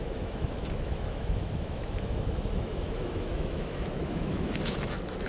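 Wind buffeting the microphone, a steady low rumble, with a few light clicks about four and a half seconds in.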